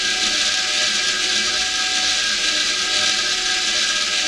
Friction - Grinding - Looped
Friction loop made from feedbacking the tails of a looped sample.